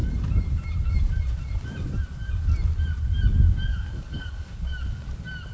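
Birds calling outdoors: many short, high chirps repeating throughout, over a steady low rumble.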